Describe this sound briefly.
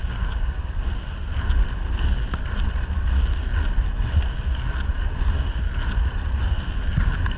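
Inline skate wheels rolling on a rough tarmac path, a steady rumble with gentle rhythmic swells from the skating strides, and wind on the microphone.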